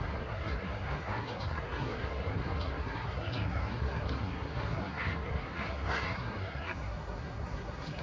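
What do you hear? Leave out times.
Birds calling over a steady low background hum.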